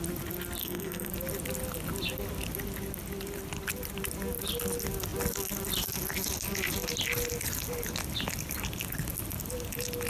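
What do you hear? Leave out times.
Domestic calico cat chewing and licking food from a person's fingers.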